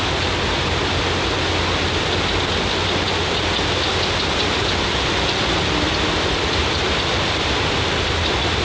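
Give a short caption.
A steady, even outdoor hiss with no distinct events and a faint high-pitched shimmer running through it; no call or movement from the moose stands out.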